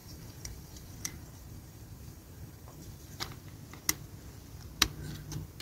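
A handful of faint, sharp plastic clicks as a model car's spare-wheel clips are pressed into its black plastic base by hand, the last two clicks the loudest.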